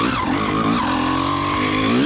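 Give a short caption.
1999 Honda CR250R's two-stroke single-cylinder engine revving up and down with the throttle as the dirt bike is ridden over rough trail, with repeated hard surges of revs.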